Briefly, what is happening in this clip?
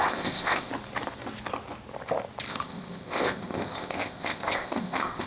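A person chewing and crunching food close to the microphone, many crisp, irregular bites: eating sauced Korean fried chicken, whose coating crackles between the teeth.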